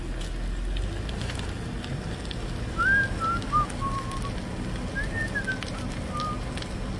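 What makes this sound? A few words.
outdoor ambience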